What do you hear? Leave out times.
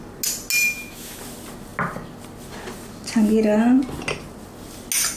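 Small glass ingredient bowls clinking and a wooden spoon knocking against a bowl and an enamelled wok as sesame oil and minced garlic go into the pan. There are scattered sharp clicks.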